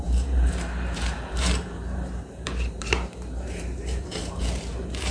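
Butter knife scraping over a disc of dry tapioca starch, spreading butter in a string of short, uneven strokes, with a low steady hum underneath.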